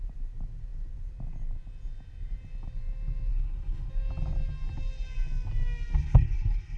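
Electric brushless motor and propeller of an RC flying wing whining in flight. Its pitch climbs as the plane comes in, then drops sharply as it passes overhead about five and a half seconds in. Wind buffets the microphone throughout, with a couple of sharp knocks near the end.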